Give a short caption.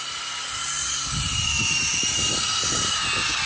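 Small remote-control toy helicopter's electric rotor motors running with a steady high whine, with two bouts of low rumbling.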